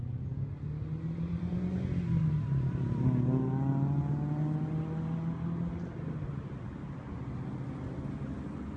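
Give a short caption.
Road traffic passing.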